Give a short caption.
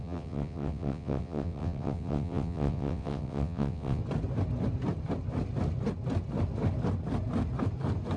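Jaw crusher running and crushing rock: a loud, continuous machine clatter with a fast, even pulse from the swinging jaw.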